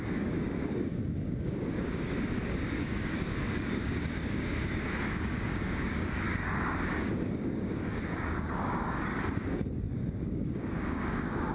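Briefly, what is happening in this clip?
Yamaha Ténéré motorcycle being ridden over a gravel track, recorded from a helmet mount: the engine runs under dense wind and tyre noise on the loose surface.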